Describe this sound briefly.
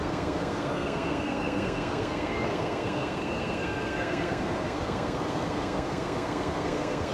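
Indoor shopping-mall ambience.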